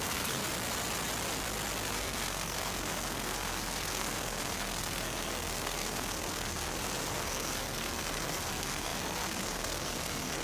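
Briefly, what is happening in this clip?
Great Lakes biplane in flight: its engine and propeller run steadily under heavy wind noise on an exposed microphone. The sound is loud and unchanging throughout.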